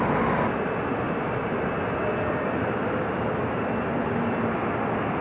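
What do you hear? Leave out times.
Jet airliner engines running, a steady dense noise with a faint high whine over it.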